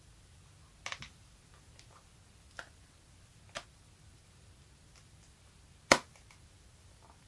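Sony Tablet P's folding clamshell being opened and snapped shut by hand: several sharp clicks from the hinge and the two halves meeting, a double click about a second in and the loudest about six seconds in. It is recorded through a smartphone's built-in microphone.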